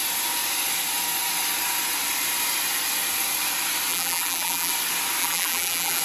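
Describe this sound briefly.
Sawmill machinery running steadily: a constant mechanical drone and hiss.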